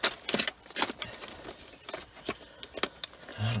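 A scatter of light clicks and taps from plastic cassette tape cases being handled in a storage case.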